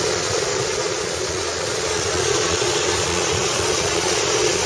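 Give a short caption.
Steady rushing noise with no breaks or distinct events.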